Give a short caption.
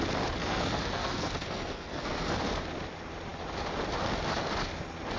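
Yamaha XJ750 inline-four engine running at road speed, with heavy wind noise on the microphone. The engine note shifts a few times as the rider changes speed.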